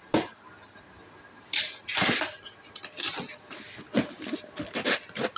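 Cardboard product box being opened by hand: a sharp click about a third of a second in, then a run of short, irregular scraping and rustling noises as the tape seal is peeled and the lid is worked loose.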